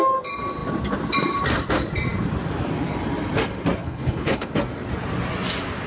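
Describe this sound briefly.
Metra bilevel commuter train arriving and rolling past along the platform as it slows to stop.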